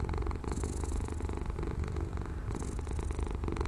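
Cat purring: a steady low rumble, with a breathy hiss coming in about every two seconds.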